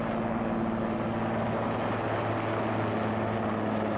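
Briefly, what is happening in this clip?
A Pilatus PC-21 turboprop passing close.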